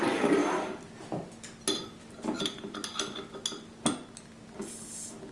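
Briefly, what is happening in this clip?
A hand-held metal bottle opener clinking and scraping against the crown cap of a glass bottle as the cap is levered off.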